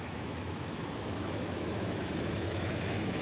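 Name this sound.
traffic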